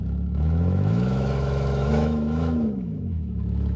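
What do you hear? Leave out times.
Pontiac Grand Prix engine revving hard under load while its front wheel spins in the mud in a burnout. The revs hold high, drop and climb again several times, with brief squeals over the top.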